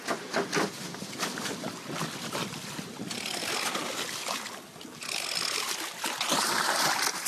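Wind buffeting the microphone and water splashing around a fishing boat, with a few sharp knocks near the start and near the end.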